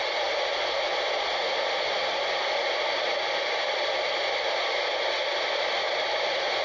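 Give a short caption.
Steady FM static hiss from a handheld ham radio transceiver's speaker, tuned to 29.6 MHz with no station transmitting on the channel.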